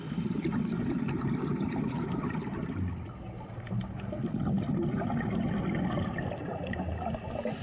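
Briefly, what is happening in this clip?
Scuba diver's breathing heard underwater.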